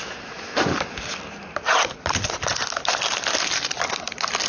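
Clear plastic shrink-wrap crinkling and a cardboard card box being handled as the box is unwrapped: irregular crackles and small knocks, with a louder rustle about two seconds in.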